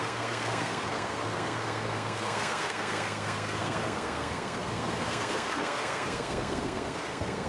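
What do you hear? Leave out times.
Wind buffeting the microphone over small waves washing against the shore.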